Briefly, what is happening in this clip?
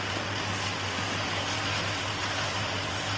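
Automatic cap assembly machine running: a steady low hum under an even mechanical hiss and clatter.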